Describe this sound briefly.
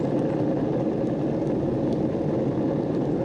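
Longboard wheels rolling steadily over asphalt: a continuous low rolling noise, broken by a few light clicks.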